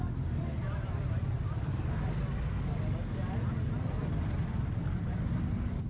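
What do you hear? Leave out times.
Busy street ambience: a steady low rumble of road traffic under people talking nearby.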